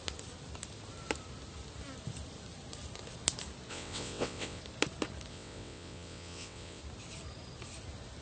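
Knife blade shaving thin strips off a raw carrot: short, crisp clicks at irregular intervals, the sharpest about three seconds in and a quick cluster a second later.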